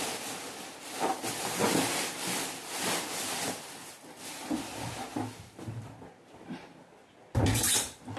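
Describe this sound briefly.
Plastic bags rustling as they are handled.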